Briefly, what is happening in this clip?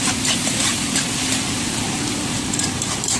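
Chopped vegetables sizzling in hot oil in a metal kadai, with a spatula scraping and clicking against the pan as they are stirred.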